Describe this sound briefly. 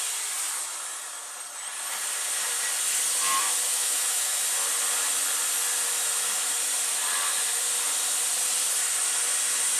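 Corded electric drill running at speed, boring through a wooden board, with a steady high whine.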